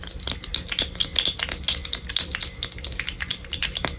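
Fingernails clicking and tapping on a mini lip gloss tube, quick irregular clicks several times a second.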